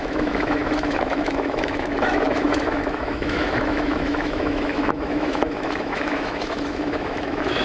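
Polygon Siskiu T8 full-suspension mountain bike descending fast on dirt singletrack: knobby Maxxis Dissector tires rolling over dirt and stones, with a steady hum throughout and scattered clicks and knocks of the bike rattling over the rough ground.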